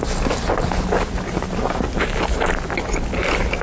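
Biting and chewing a burger: soft, irregular crunches and small wet mouth clicks.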